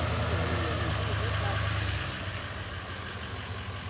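Chevrolet Silverado pickup truck's engine running at low speed as the truck drives away on a dirt road. The steady low hum fades after about two seconds.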